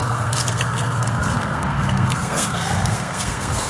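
Steady low hum with a fan-like hiss from an outdoor air-conditioning condenser unit, with faint clicks and scrapes of loose bricks being shifted by hand.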